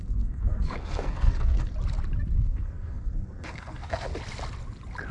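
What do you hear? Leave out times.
A hooked snook thrashing and splashing at the surface beside a kayak, in three bursts as it is worked toward the landing net.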